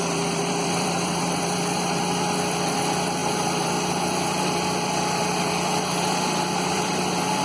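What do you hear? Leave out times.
A Kenworth T800's Cummins diesel engine running at steady revs with the engine brake on, heard from inside the cab as a loud, even drone with no change in pitch.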